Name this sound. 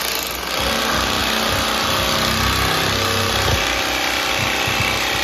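electric fillet knife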